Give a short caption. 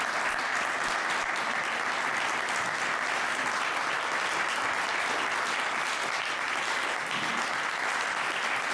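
Audience applauding in a standing ovation.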